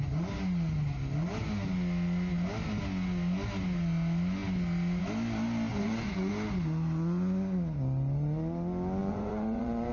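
Citroën Saxo VTS rally car's engine being revved hard and held high, the revs bouncing up and down. Near the end the revs drop and then climb steadily as the car accelerates away.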